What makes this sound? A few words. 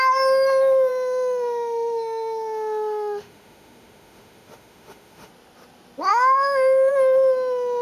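cat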